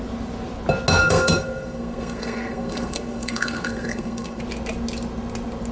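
An egg cracked against the rim of a glass bowl: a quick run of sharp taps and cracks about a second in, then faint clicks of eggshell as the shell is pulled apart and the yolk is passed between the halves.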